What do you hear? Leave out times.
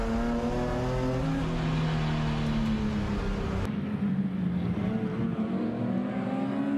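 A pack of historic touring race cars running hard on the circuit, several engines overlapping, their notes rising and falling as they accelerate and change gear.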